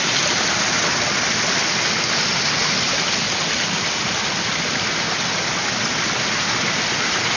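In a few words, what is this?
waterfall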